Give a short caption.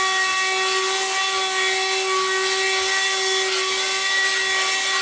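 Handheld cordless vacuum cleaner running steadily: a constant motor whine over the rushing hiss of its airflow, with one brief click late on.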